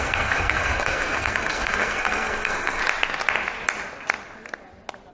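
Audience applause, dense clapping that thins to a few separate claps and dies away about five seconds in.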